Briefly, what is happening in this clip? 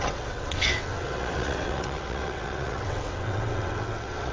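Steady low hum inside the cabin of a Nissan Navara EL diesel pickup on the move: engine and road noise.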